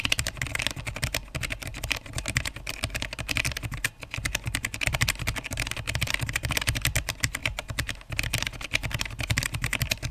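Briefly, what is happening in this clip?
Fast typing, about 112 words a minute, on a handwired low-profile mechanical keyboard with Kailh Choc Pro Red linear switches and 3D-printed keycaps.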